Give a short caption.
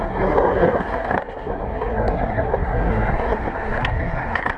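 Skateboard wheels rolling over concrete: a continuous gritty rumble that swells and eases as the board speeds up and slows, broken by a few sharp clicks.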